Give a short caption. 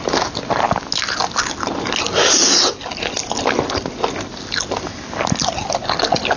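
Close-miked crunching and chewing of fried churros, the crisp sugar-coated crust cracking in quick dense clicks as it is torn and bitten.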